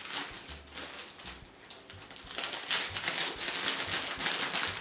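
Clear plastic packaging crinkling and rustling in a rapid crackle as it is handled and opened, getting louder about two seconds in.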